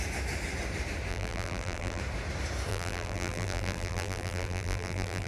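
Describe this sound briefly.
Freight train flatcars rolling past.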